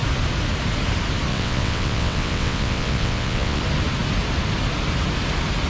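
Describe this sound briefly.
Large waterfall in heavy flow, a steady, dense rushing of falling water, heaviest in the low range.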